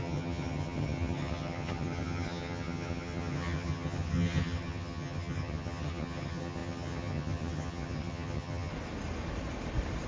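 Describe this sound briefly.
EG4 solar mini-split heat pump's outdoor unit running faintly just after its inverter compressor has started, a low hum with a few steady tones, its fan turning.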